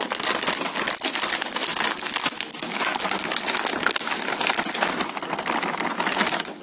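Plastic wheat-flour bag crinkling and crackling as it is tipped and shaken to pour flour into a mixing bowl. The crackle is dense and continuous and stops near the end.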